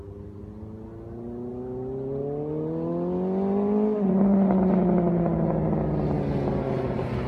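Honda CB550 café racer's inline-four engine through an aftermarket Moto GP Werks exhaust, accelerating hard. The engine note rises steadily, drops sharply at an upshift about halfway through, then holds loud as the bike comes nearer.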